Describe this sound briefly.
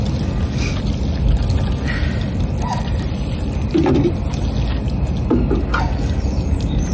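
Water sprinkling from a plastic watering can's rose onto the soil around young plants, a soft steady trickle.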